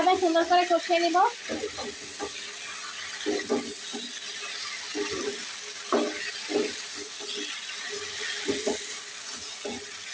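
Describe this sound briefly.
A metal spatula stirring and scraping ridge gourd and potato pieces in a blackened karahi, in irregular strokes, over the steady sizzle of the vegetables frying in oil.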